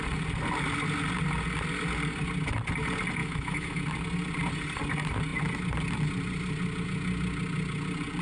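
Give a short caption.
Land Rover Defender 90 running steadily as it drives slowly through a shallow river, with water rushing and splashing around the low-mounted camera. Scattered sharp knocks and clicks come throughout.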